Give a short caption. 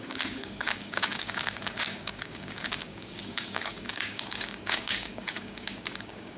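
Plastic clicking and clacking of a bubble cube, a 3x3 twisty puzzle built from coloured balls, as its layers are turned quickly by hand. The clicks are quick and irregular, a few louder ones standing out.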